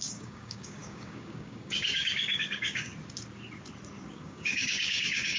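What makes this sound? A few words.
jay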